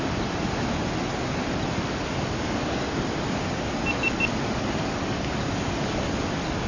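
Steady outdoor background hiss with a constant thin high-pitched whine, and three quick high chirps close together about halfway through.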